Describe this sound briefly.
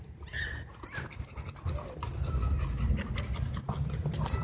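A dog panting close to the microphone, quick breaths with scattered clicks and knocks throughout.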